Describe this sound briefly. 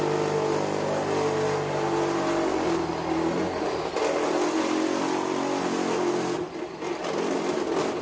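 Cordless drill running a step bit through the sheet-metal panel of an air-conditioner condenser, enlarging a hole to 3/4 inch; the motor runs hard with the bit grinding into the steel.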